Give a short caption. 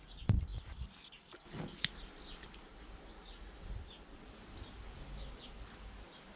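Small birds chirping over and over, with the wooden clatter and knocks of split kindling sticks being stacked and wood shavings being piled around a wooden goblet.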